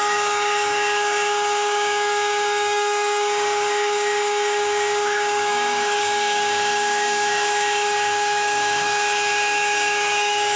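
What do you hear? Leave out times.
CNC router spindle running at a steady high-pitched whine while milling polystyrene sheet, with a steady hiss underneath.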